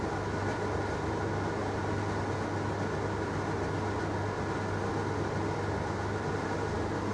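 Grow-room equipment running: a steady rush of fan air over a strong, constant low electrical hum.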